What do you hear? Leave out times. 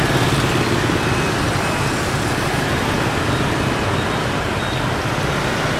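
Busy street traffic dominated by motor scooters and motorbikes passing close by, a steady drone of many small engines.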